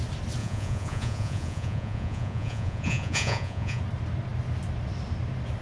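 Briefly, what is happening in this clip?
A steady low drone of the small restaurant's background machinery fills the room, with a few light clinks of chopsticks on the plate of gyoza.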